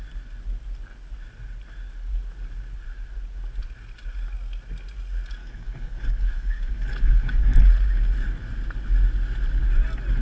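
Wind buffeting an action camera's microphone, with the rumble and rattle of a mountain bike riding fast down a dirt trail. It grows louder and rougher about seven and a half seconds in, with a few sharp knocks.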